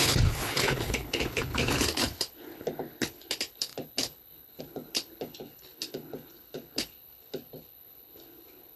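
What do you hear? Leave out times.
Phone being handled close to its microphone: two stretches of rustling and scraping, with many irregular clicks and taps between them and a faint steady high whine.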